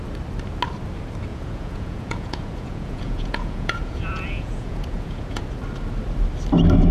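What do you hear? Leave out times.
Scattered sharp pocks of pickleball paddles striking the hollow plastic ball.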